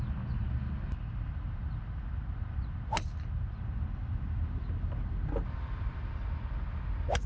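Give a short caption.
Golf drivers striking balls off the tee.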